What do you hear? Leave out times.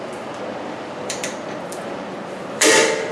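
Wrenches on a pickup's front brake caliper bolt as it is worked loose: a few light metal clicks.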